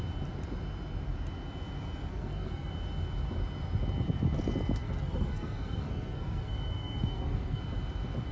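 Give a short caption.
In-cabin running noise of a 2010 Mazda 3 driven at low speed: a steady low rumble of engine and tyres with a few brief bumps. A faint steady high-pitched tone runs under it.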